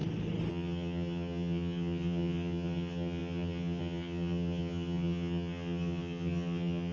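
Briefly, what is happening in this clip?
Steady hum of machinery running at a constant speed, with a few faint metal clicks.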